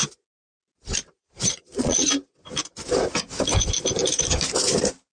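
Seized brake caliper piston being twisted out with a socket, hex key and extension bar: a series of short metal scrapes and creaks as the bar is worked, the longest stretch about three seconds in. The piston is stuck fast and moves only slowly under force.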